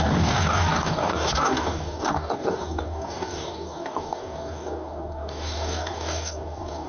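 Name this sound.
clothing and gear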